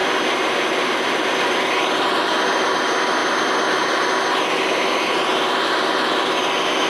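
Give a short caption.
Miyako stand mixer switched on and running steadily, its electric motor and beaters mixing cake batter of eggs, sugar, butter, oil and flour.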